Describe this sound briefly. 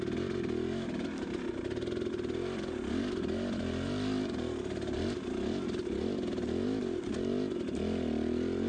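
KTM 300XC's two-stroke single-cylinder dirt bike engine running under way, its revs rising and falling continuously with the throttle.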